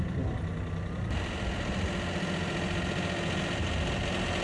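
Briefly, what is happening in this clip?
Chevy Silverado 2500HD pickup towing a trailer, heard from inside the cab as a low steady rumble of engine and road.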